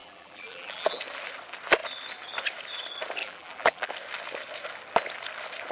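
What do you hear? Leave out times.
Stone muller rolled and rocked over soaked lentils on a flat grinding stone: coarse crunching and scraping with irregular sharp clicks of stone on stone.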